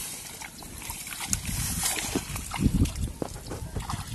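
Footsteps through wet grass and into shallow water at a lake's edge, with irregular thuds and sloshing that pick up about halfway through.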